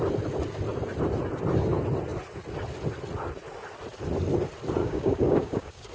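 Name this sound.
wind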